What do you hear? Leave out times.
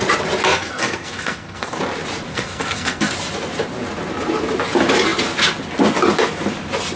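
Cardboard box being opened and handled: flaps pulled back and rubbing, with rustling and a few sharp knocks.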